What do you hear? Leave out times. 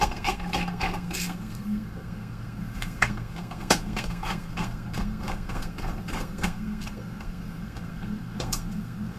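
Irregular small clicks, taps and rattles of hands and a screwdriver working on a monitor's metal chassis and mainboard bracket, with screws being handled and undone. A steady low hum runs underneath.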